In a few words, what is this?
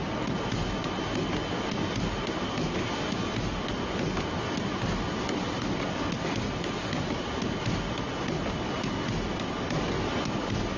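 conveyor belt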